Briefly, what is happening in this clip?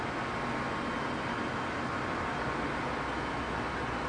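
Steady hum and whir of an Amtrak Pacific Surfliner bilevel passenger train standing at the platform, its air-conditioning and onboard equipment running.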